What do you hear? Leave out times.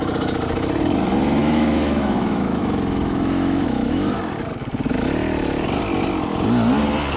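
Enduro dirt bike engine revving up and down continuously, its pitch rising and falling again and again with the throttle, heard close up from on the bike.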